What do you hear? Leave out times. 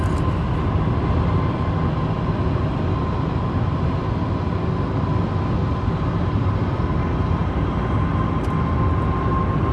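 Steady highway driving noise heard from inside a moving car's cabin: a continuous low rumble of engine and tyres, with a thin steady whine that creeps slightly higher in pitch.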